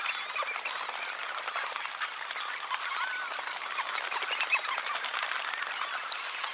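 A large flock of red knots bathing close up: constant splashing and wing-fluttering in shallow water under a dense chatter of short overlapping calls, with the odd higher whistled call of other waders behind.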